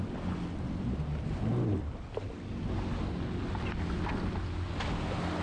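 Jet ski engine idling steadily, with wind buffeting the microphone and sea noise around it; a few light clicks about three and a half to four and a half seconds in.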